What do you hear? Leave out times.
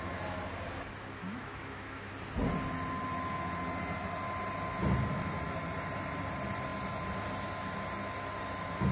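PTX500S copy router running in operation: a steady machine hum with a thin high whine that comes and goes, broken by a few sharp clicks as its controls and parts are worked.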